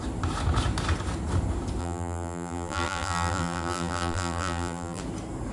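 Scattered small plastic clicks and taps as a slim tool works the connectors on a microwave oven's control board, with the sharpest pair of clicks about two and a half seconds in.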